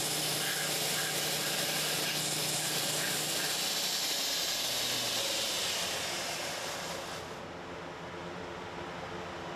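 Belt grinder running with a wooden axe handle held against the sanding belt to round off its corners: a loud, steady hiss of abrasive on wood over the machine's hum. The sanding noise fades about two-thirds of the way through, leaving a quieter steady hum.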